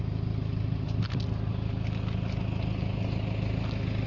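Steady low drone of an idling engine, with a few short clicks about a second in.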